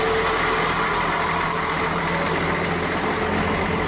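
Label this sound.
railbus engine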